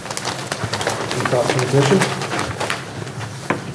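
Low, indistinct talk from people in a meeting room, with scattered small clicks and rustles.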